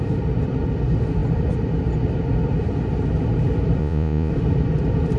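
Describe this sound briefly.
Steady low rumble of a car idling, heard from inside the cabin with a window down.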